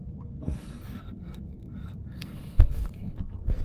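Scraping and handling noise from a spinning rod and reel being cranked, over a steady low rumble. About three seconds in comes a loud thump and then a few sharp knocks as a hand bumps the camera.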